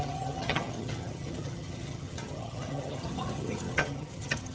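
Jeon sizzling as they fry in oil on a griddle, a steady crackling hiss. Two sharp clicks cut through it, one about a second in and one near four seconds.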